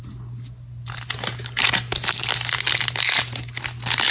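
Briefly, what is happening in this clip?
Magic: The Gathering cards being shuffled and slid in the hands, with faint clicks.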